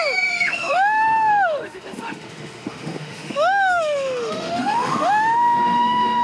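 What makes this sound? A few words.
screaming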